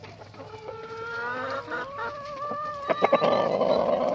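A rooster crowing: one long drawn-out crow that rises slightly in pitch, then turns rough and hoarse near the end and stops abruptly. Hens cluck briefly in the background.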